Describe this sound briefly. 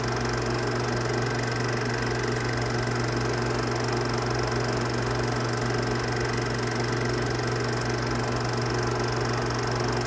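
Film projector running: a steady, unchanging motor hum with hiss.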